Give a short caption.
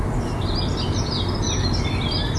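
Steady road and engine noise of a car driving at speed on a highway, heard from inside the cabin, with birds chirping several times over it.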